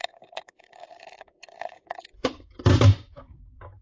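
Small precision screwdriver turning a screw out of a plastic case, a faint grinding creak with many small clicks, then a few knocks and a louder clatter about three seconds in as the plastic housing is handled.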